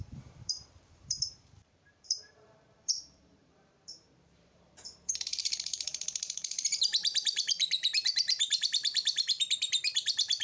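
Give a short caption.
Lovebird calling.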